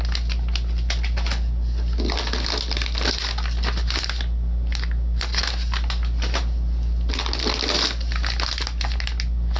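Foil filament pouches crinkling and crackling as they are handled and pressed into a foam insert, in bursts of rustling, over a steady low hum.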